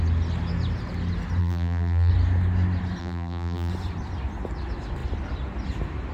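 Many small birds chirping throughout, over a low steady hum that fades about three seconds in.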